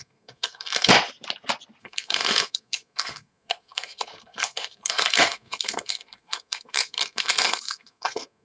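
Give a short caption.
Plastic shrink wrap and card-pack wrappers being torn and crinkled as a box of football trading cards is opened.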